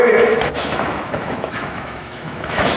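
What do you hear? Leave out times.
Voices calling out in bursts during a sparring bout, with a few dull thuds in between.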